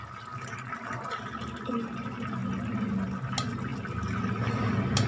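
Pan of potato curry simmering with a soft bubbling over a steady low hum, with two small sharp clicks in the second half.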